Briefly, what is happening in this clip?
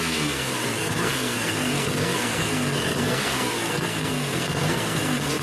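Vespa's Polini 221 two-stroke engine running just after a kick start.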